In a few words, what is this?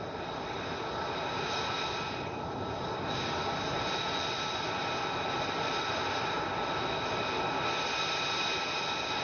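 jet engine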